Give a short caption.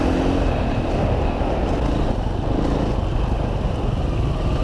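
Husqvarna FE 501 single-cylinder four-stroke enduro motorcycle running under way on a dirt trail.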